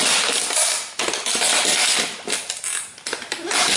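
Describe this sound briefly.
Bugatti model toy car crunching and cracking under the thick rubber soles of Dr. Martens Jadon platform boots, a dense run of snaps, crackles and scraping as the boots grind and stomp it into pieces.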